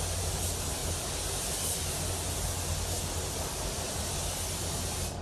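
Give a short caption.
Automotive paint spray gun hissing steadily as it lays solvent basecoat onto a truck bedside.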